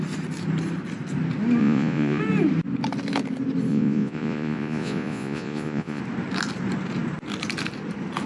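A person eating raw vegetables: a few short crisp crunches of bites and chewing, with a rising then falling hummed "mmm" of enjoyment about one and a half seconds in. A steady low rumble of road traffic runs underneath.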